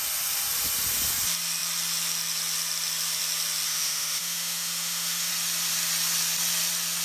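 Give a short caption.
Electric angle grinder spinning a wire cup brush against rusty steel, scrubbing off rust: a steady motor whine over the scratchy hiss of the wire bristles.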